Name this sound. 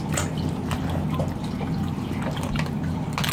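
candy wrapper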